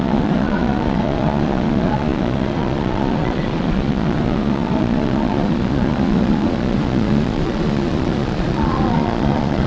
Soundscapes > Urban
250806 192901 PH Travelling in MRT through Manila
Traveling in MRT. (metro rail transit) through Manila (binaural, please use headset for 3D effects). I made this binaural recording while travelling in MRT (metro rail transit) through Manila (Philippines), from North Avenue station to Taft Avenue station. First, I’m waiting the train on the platform, and when it arrives, I come in. Then, one can hear passengers chatting, the doors of the train opening and closing, the buzzer when the doors close, voices announcements, and more. At the end of the file, I exit from the train. Recorded in August 2025 with a Zoom H5studio and Immersive Soundscapes EarSight Binaural microphones. Fade in/out and high pass filter at 60Hz -6dB/oct applied in Audacity. (If you want to use this sound as a mono audio file, you may have to delete one channel to avoid phase issues).
station, MRT, people, field-recording, train, Manila, kids, announcements, atmosphere, binaural, passengers, buzzer, platform, noise, women, ambience, Philippines, soundscape, doors, public-transportation, horn, voices, children, noisy, men